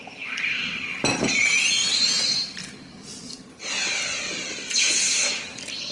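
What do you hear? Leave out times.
Chopsticks and a fork clinking against ceramic bowls while eating.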